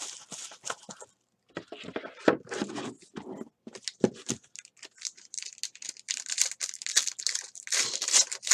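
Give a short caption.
Foil wrappers of Grand Reserve basketball card packs crinkling and rustling in the hands in several spells.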